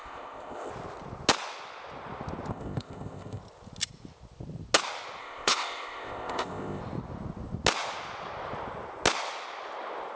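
Two Glock 43 9mm subcompact pistols fired in slow, irregular succession, about eight shots spaced under a second to over two seconds apart. Each shot trails off in a long echo.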